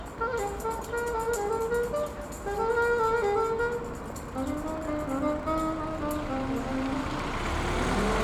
Berlin: Vermessungspunkt Maybachufer / Bürknerstraße - Klangvermessung Kreuzkölln ::: 18.07.2011 ::: 18:23
Berlin, Germany, 18 July 2011